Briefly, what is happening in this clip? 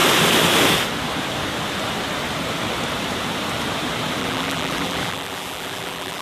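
Rushing water of a mountain stream and mill channel, a steady dense rush with no distinct splashes.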